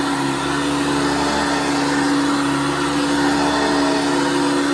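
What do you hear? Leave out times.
1982 Hoover Decade 80 commercial upright vacuum running steadily as it is pushed back and forth over carpet: a constant motor hum with a steady pitched tone over a rush of airflow noise.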